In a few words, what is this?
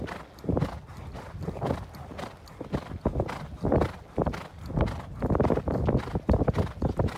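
horse hooves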